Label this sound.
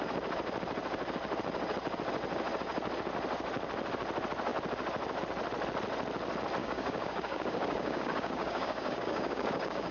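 helicopter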